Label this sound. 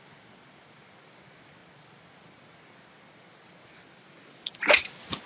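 golf club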